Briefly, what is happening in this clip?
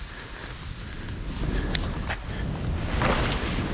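Skis running fast through deep powder snow, with wind rushing over the helmet-camera microphone as a steady rumble that swells and eases with speed.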